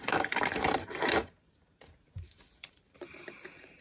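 Small plastic toy parts rattling and clicking quickly as they are handled, for about a second and a half, followed by a single sharp click and some soft shuffling.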